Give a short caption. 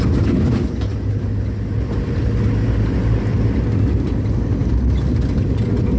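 Toyota ambulance driving on an unpaved dirt road, heard from inside the cab.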